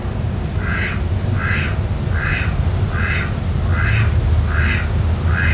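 A bird calling: seven short, evenly spaced calls, a little more than one a second, over a low steady rumble.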